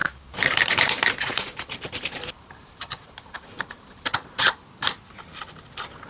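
Small plastic and metal parts of a Losi Promoto RC motorbike clicking and rattling as they are handled and fitted together by hand: a quick flurry of clicks from about a half to two and a half seconds in, then scattered single clicks.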